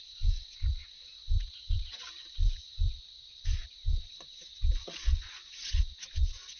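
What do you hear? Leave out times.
Footsteps of high-heeled tango shoes on a wooden dock.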